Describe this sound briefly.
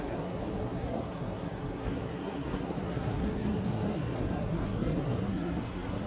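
Ocean surf washing onto the beach in slow swells, with wind rumbling on the microphone.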